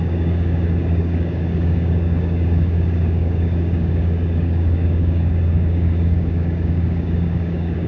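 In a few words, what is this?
turboprop airliner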